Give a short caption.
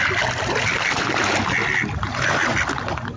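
Ducks quacking and splashing on the water as they scramble for food.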